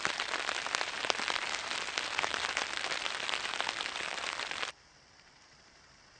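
Rain falling, with many individual drops ticking close by over a steady hiss. It cuts off suddenly about four and a half seconds in, leaving only a faint hiss.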